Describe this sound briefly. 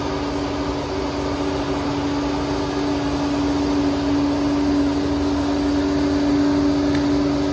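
Liebherr PR 746 crawler dozer running under load as it pushes earth, a steady engine-and-drive whine with track noise.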